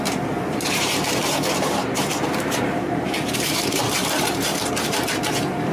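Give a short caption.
Cardboard tea boxes and paper tea-bag sachets handled: scattered sharp taps and clicks of the packets and box.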